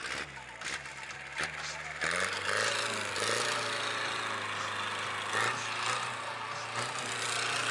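Open-top off-road jeep's engine revving in a few loud surges about two to three and a half seconds in as it drives across the dirt course, then running steadily under load, with crowd voices behind.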